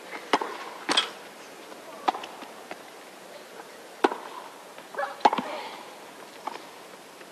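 Tennis rally: sharp racket-on-ball hits and ball bounces trading back and forth, about one every second or so. One shot a little past halfway comes with a short vocal grunt from the hitter.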